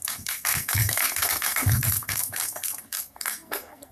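Applause from a small audience: many irregular hand claps that thin out and die away over the last second.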